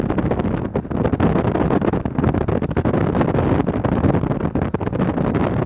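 Heavy wind buffeting on the camera microphone from a moving car, a loud rushing noise full of quick crackles, with vehicle road noise underneath.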